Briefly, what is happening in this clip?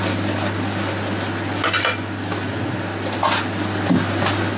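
Kitchen utensils clinking and knocking now and then: a knife on a wooden cutting board and a metal scoop against an ice cream tub and steel tray. A steady low hum runs underneath.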